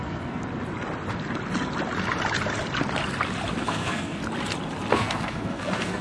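Flowing river water, then from about two seconds in, repeated splashing as a brown trout thrashes at the surface and is scooped into a landing net, with one loudest splash past the middle.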